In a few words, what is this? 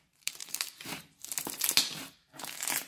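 slime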